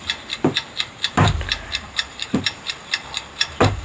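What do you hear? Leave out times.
Irregular clicking and ticking.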